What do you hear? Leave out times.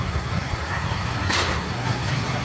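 Steady low rumble of road vehicles, with cars passing on the street.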